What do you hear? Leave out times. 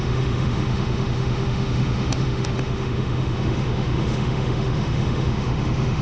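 An engine idling steadily with a low, even hum, most likely the boat's own engine.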